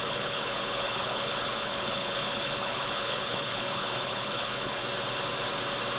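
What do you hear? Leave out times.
Metal lathe running, turning down the outside diameter of a small round workpiece, with a steady motor hum and cutting hiss.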